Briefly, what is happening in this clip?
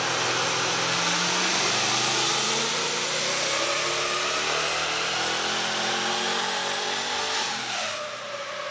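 Twin-turbocharged LS V8 in a Toyota 80 Series Landcruiser making a full-throttle pull on a chassis dyno.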